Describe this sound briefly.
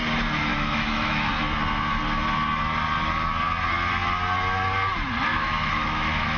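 A sport motorcycle's engine, heard from on the bike while riding fast.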